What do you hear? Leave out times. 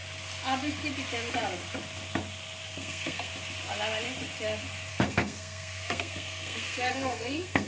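Okra, onions and tomatoes sizzling in a nonstick wok while a wooden spatula stirs them, with sharp knocks of the spatula against the pan.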